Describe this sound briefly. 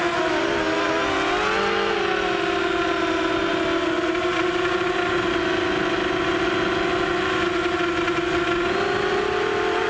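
Quadcopter's four Sunnysky 2300kv brushless motors and propellers whining close to the onboard camera.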